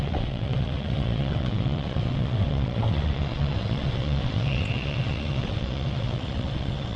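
ScotRail Class 156 Super Sprinter diesel multiple unit pulling away under power, its underfloor Cummins diesel engines giving a steady low drone as it draws off.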